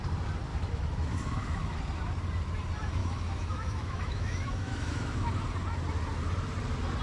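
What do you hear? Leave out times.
Busy city street ambience: a steady low rumble of road traffic with scattered snatches of passers-by talking.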